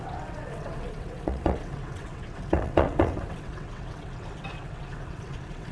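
A wooden spatula stirring thick, creamy paneer gravy as it simmers in a nonstick pan, with a few knocks and scrapes against the pan about one and a half to three and a half seconds in. A low, steady hum runs underneath.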